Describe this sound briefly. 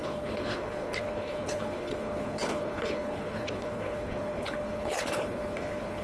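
Close-up mouth sounds of a man eating rice and fried fish by hand: chewing, wet lip smacks and small clicks.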